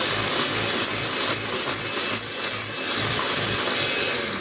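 Electric hand mixer running steadily, its beaters whipping butter, icing sugar and vanilla essence into buttercream in a glass bowl.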